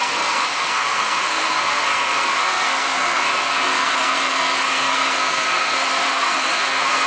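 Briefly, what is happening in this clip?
Handheld hair dryer blowing steadily, with a faint steady whine over the rush of air.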